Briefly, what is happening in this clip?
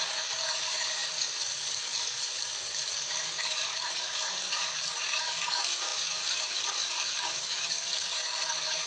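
A jet of water from a hand-pumped pressure sprayer hissing and splashing steadily onto a plastic upper intake manifold, over a continuous mechanical rattle.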